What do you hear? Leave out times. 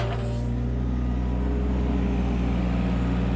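Hitachi mini excavator's diesel engine running steadily under working load as the bucket digs into roots and brush.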